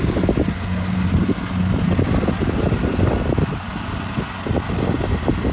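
Kubota combine harvester's diesel engine running steadily as it cuts and threshes rice, a low hum with irregular low thuds over it.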